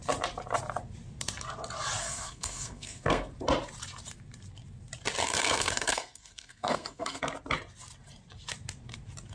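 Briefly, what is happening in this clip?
A deck of tarot cards being shuffled by hand: quick flicking and riffling of cards.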